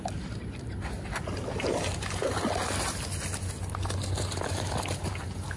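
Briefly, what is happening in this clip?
Wind rumbling on a phone microphone while a hooked bass is fought at the pond's edge.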